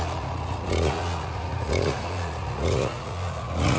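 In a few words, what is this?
quad bike engine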